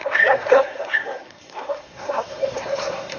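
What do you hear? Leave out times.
Dogs barking and yipping over and over in short runs of barks, several calls overlapping at times.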